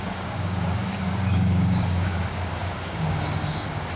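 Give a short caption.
Steady rush of river water running under a bridge.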